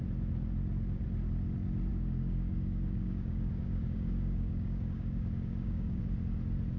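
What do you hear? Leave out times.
A vehicle engine running steadily at an even pitch, with no revving.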